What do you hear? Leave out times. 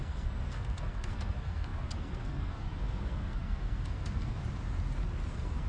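Road traffic: a steady rumble of passing cars, with scattered faint ticks.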